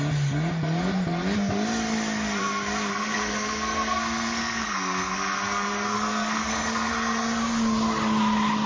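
Turbocharged VW Gol 1.8 engine revved up and held at high revs while its front tyres spin and squeal in a smoky burnout. The revs climb over the first couple of seconds, dip briefly about halfway through, then hold steady.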